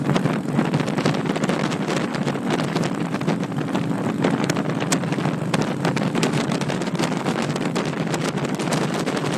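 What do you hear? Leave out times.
Wind rushing over the microphone of a camera mounted on a touring motorcycle at road speed, over the steady run of the bike's engine cruising without gear changes or revving.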